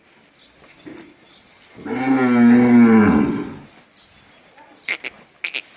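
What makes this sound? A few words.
cow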